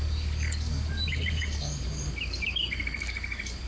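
Small birds chirping: scattered short high calls and a quick trill about three seconds in. Beneath them a low rumble cuts off about two seconds in, and a faint steady high tone runs on.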